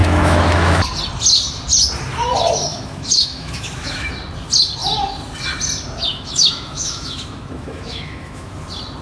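Birds chirping: many short, high, falling calls at an uneven pace, with a couple of lower notes among them. It opens with a steady rushing noise and low hum that cuts off suddenly after about a second and a half.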